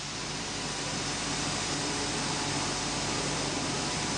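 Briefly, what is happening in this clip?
Factory machinery running: a steady mechanical noise with high whining tones.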